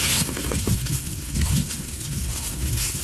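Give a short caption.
Sliced vegetables sizzling in oil in a cast iron skillet over a wood fire. The steady hiss is broken by scattered light clicks as chopsticks turn the pieces against the pan.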